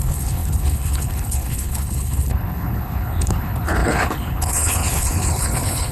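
A metal pot gripped with a cloth towel on a campfire grate: a short rustling scrape about three and a half seconds in, over a steady low rumble.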